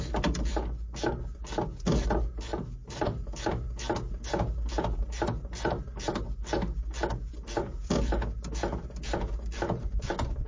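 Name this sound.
ratchet wrench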